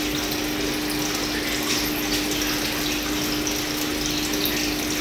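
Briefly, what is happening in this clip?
Aquarium water bubbling and dripping steadily at the filter, over a constant low hum.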